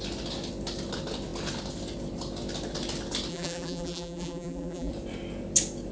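Typing on a computer keyboard: a run of light, irregular key clicks with one sharper click near the end, over a low steady hum.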